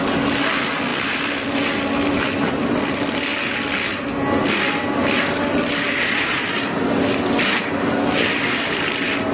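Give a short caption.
Hyundai tracked excavator's diesel engine running under steady load while a mulching head on its arm shreds brush and small trees, a constant drone with irregular cracks and clatter of wood being chewed up.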